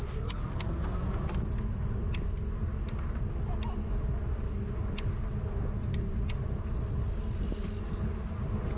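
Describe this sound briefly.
Riding noise from a bicycle rolling along a concrete path: a steady low rumble of wind and tyres with a constant hum underneath and scattered sharp clicks.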